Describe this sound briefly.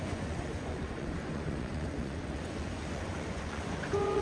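Steady rush of surf and wind.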